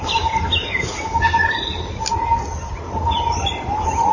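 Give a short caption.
Birds calling.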